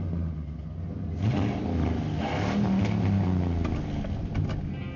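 A pickup truck's engine, just started on a battery frozen to −40 °C, running and being revved.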